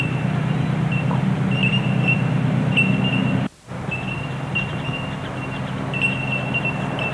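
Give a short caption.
Bell miners (bell birds) calling.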